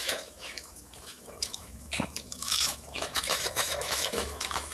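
People chewing food close to the microphone: irregular crunching bites and mouth clicks, with one louder crunch about three seconds in.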